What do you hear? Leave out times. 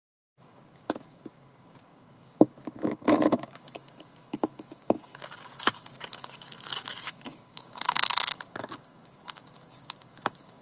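Hands handling a plastic spray bottle, with scattered clicks and taps and a rasping twist as the trigger head is unscrewed.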